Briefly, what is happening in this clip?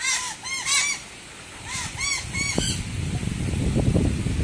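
A group of noisy miners giving their harsh alarm calls in fast repeated bouts, mobbing because a snake is near.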